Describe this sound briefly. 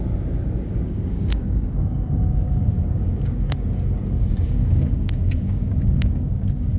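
Car driving along a road, heard from inside the cabin: a steady low rumble of engine and tyres.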